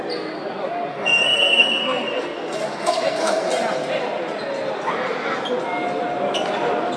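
Indoor handball game play: a referee's whistle blows once for about a second, a second in, the loudest sound, followed by a ball bouncing on the court floor, over voices in the hall.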